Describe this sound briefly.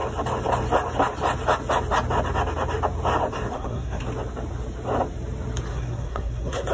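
Sharpie marker scratching on paper in quick, repeated back-and-forth strokes as it fills in a small area with solid black; faint.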